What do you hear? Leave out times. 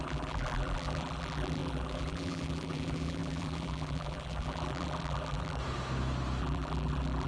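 Manitou MLT 840 telehandler's diesel engine running steadily while the boom is lowered and the bucket tipped down.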